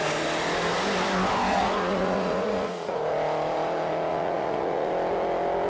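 Competition car's engine revving hard as it accelerates out of a hairpin and climbs away, with a brief break in the engine note about two and a half seconds in before it runs on at high revs.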